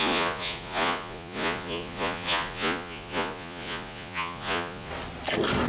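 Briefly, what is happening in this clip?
Close-miked chewing of king crab meat.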